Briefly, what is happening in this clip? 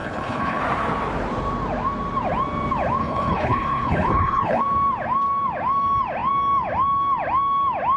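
Fire truck siren winding up.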